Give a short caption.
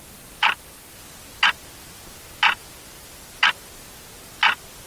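Clock ticking.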